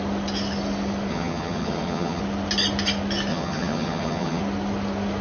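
A small steel spoon clinking lightly against stainless steel cookware a few times, with a sharper clink near the end, over a steady low hum.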